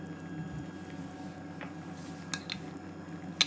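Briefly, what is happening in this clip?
Metal utensil clinking against a cooking pot of curry. There are a few scattered clicks.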